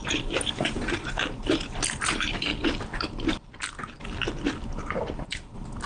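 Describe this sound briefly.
Close-miked eating of spicy tteokbokki and fried sides: crisp crunching bites and steady chewing, with a few louder bites spread through.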